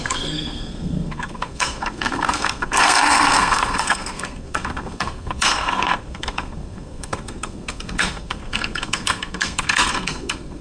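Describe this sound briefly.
Light clicks, taps and rattles of a plastic toy steam locomotive and a die-cast toy coach bus being handled, with a few louder scraping bursts.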